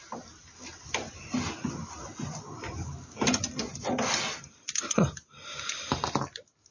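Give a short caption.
Socket ratchet wrench clicking in short runs as the nuts on a sway bar bush clamp are undone.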